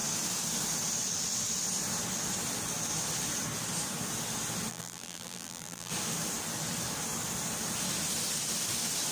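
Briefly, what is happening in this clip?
Steady high-pitched hiss.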